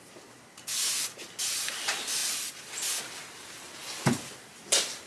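Hand trigger spray bottle spritzing water onto a flat sharpening stone: about four quick hissing squirts, wetting the stone before honing. Then a knock and a click as the bottle is handled.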